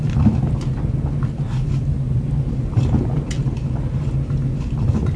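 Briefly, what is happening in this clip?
A guinea pig scurrying and scrabbling on fleece bedding inside its cage.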